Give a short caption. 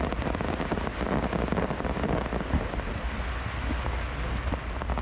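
Fireworks crackling: a dense, rain-like patter of countless small pops from crackle bursts.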